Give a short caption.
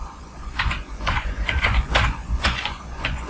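Computer keyboard keys being typed in a quick irregular run of clicks.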